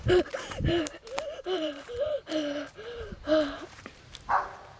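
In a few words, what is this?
panting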